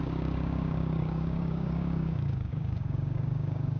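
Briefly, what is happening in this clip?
Small underbone motorcycle engine running steadily while riding over a rough dirt track, with rattling from the bike.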